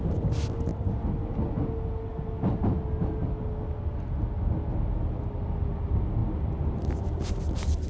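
Osaka Midosuji Line Series 21 subway train running, heard from inside the car: a steady low rumble of wheels on rail with a motor whine that slides slightly lower, a few sharp clicks, and brief hissing bursts about half a second in and again near the end.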